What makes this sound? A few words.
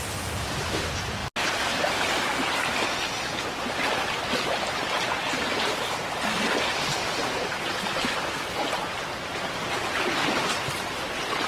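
lake waves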